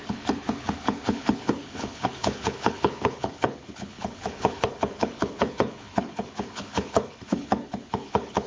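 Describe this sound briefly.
A cleaver chopping garlic cloves on a wooden board.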